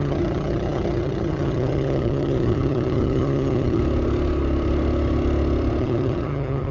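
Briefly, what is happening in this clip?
A mini bike's Duromax 212cc single-cylinder four-stroke engine, running on propane, pulling steadily at high throttle while being ridden.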